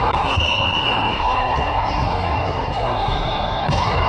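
A volleyball struck hard by a player's hand on a serve: one sharp smack near the end, over the steady din of a busy sports hall.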